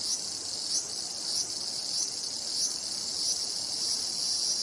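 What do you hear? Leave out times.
Cicada singing.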